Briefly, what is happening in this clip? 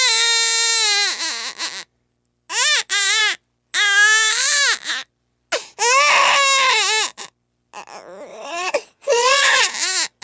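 A baby crying.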